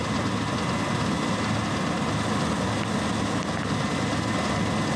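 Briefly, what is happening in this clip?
New Holland CX820 combine harvester running under load while cutting wheat: a steady engine drone with a thin, steady high whine, growing slightly louder as the machine comes closer.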